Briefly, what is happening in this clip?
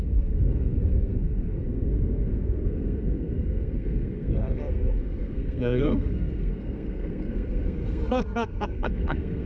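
Steady low rumble of wind buffeting an action-camera microphone on an open boat.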